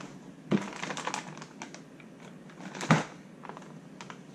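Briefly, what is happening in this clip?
Clear plastic kit parts bags being handled and set down on a desk: irregular crinkling and rustling with sharp clicks and taps of the small parts inside.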